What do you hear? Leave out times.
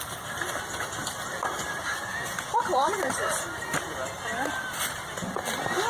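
Indistinct voices of people talking and calling at a distance, coming and going in short snatches, with a few sharp clicks.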